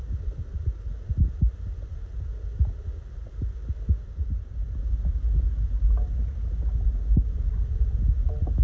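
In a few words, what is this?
phone case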